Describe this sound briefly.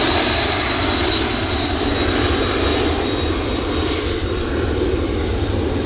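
Embraer Phenom 300's twin turbofan engines running with a hissing whine.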